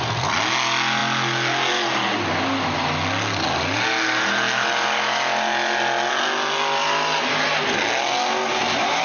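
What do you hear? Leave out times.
Monster truck's V8 engine revving hard over and over, its pitch rising and falling in repeated surges as the truck is thrashed around a dirt track.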